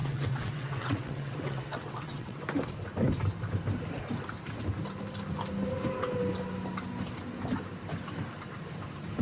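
Mastiffs chewing and crunching raw turkey with the bones in, an irregular run of wet cracks and crunches, the loudest about three seconds in. A steady low hum runs underneath.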